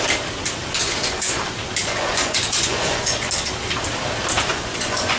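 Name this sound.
resistance band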